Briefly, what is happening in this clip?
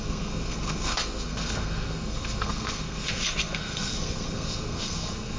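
A sheet of paper being handled and unfolded on a cloth surface: crinkling and rustling.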